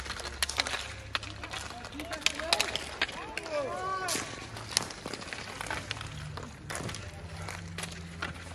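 Street hockey sticks clacking against the ball and the asphalt in scattered sharp knocks throughout, with players shouting to each other, loudest about two and a half to four and a half seconds in.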